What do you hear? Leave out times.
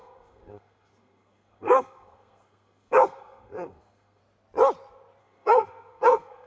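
Short dog barks, one or two at a time, about a dozen spread through the stretch, standing in for the costumed dog character's speech.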